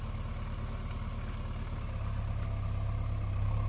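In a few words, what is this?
backhoe engine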